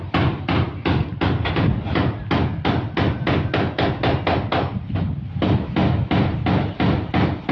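A hammer driving nails through corrugated galvanized iron roofing sheets into the timber roof frame: steady blows about three a second, with a short pause about five seconds in.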